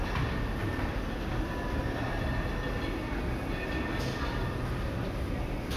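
A steady, loud low rumble with no clear strokes or rhythm; just before the end it turns brighter and louder.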